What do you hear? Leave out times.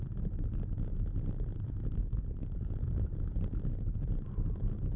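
Wind buffeting an action camera's microphone while riding, a steady low rumble.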